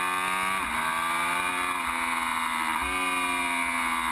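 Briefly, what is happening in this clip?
Ducati Panigale V4 motorcycle's V4 engine running hard, its revs climbing and falling as it accelerates and slows.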